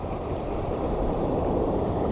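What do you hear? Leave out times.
Sea surf washing over a shallow coral reef.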